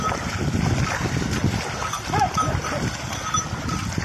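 A pair of bullocks pulling a loaded cart through a flooded paddy field: hooves and cart wheels splashing and sloshing through water and mud, with scattered knocks. A short, sharp call sounds about halfway through and is the loudest moment.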